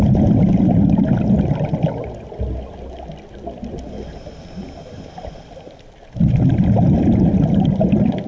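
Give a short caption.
A scuba diver breathing through a regulator underwater.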